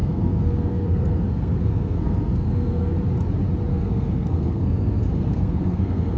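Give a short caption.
Steady in-flight cabin noise of an Airbus A321, heard from a window seat over the wing: the drone of its CFM56 engines and rushing air, with a steady hum running through it.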